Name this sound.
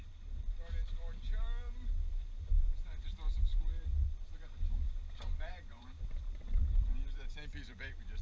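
wind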